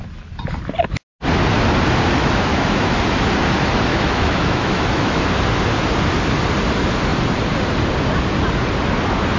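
Steady, loud rush of the Montmorency Falls, a large waterfall, heard from the suspension footbridge directly above it. It begins abruptly about a second in, after a brief quiet stretch.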